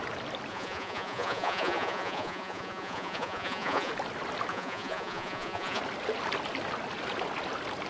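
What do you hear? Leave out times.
A river flowing gently, with a steady, unbroken rush of water.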